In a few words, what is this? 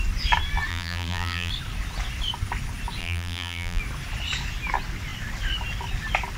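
bird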